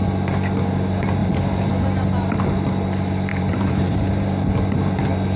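Outdoor basketball court ambience: a steady low hum underneath, with a few sharp knocks of a basketball bouncing on the asphalt, the loudest about two and a half seconds in, and faint voices.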